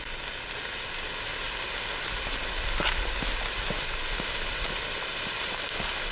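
Four small indoor ice fountains (Nico Eisfontäne sparkler fountains) hissing as they spray sparks, the hiss growing louder as more of them are lit, with a few sharp crackles.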